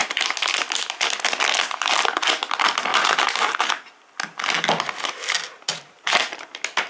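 Crinkling of a metallized foil pouch being handled and pulled open, dense and continuous for about four seconds. After that come a few separate light knocks and rustles as parts are set down on a tile floor.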